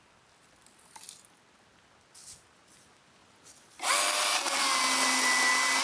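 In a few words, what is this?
chainsaw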